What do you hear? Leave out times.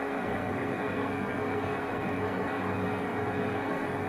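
Desktop PC's fans, including the be quiet! Pure Rock tower cooler's 120 mm fan, running steadily while the Ryzen CPU is under full rendering load: an even whir with a few steady hum tones.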